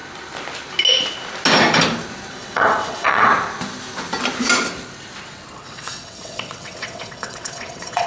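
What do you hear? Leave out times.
Crockery, a spoon and a metal kettle clinking and knocking.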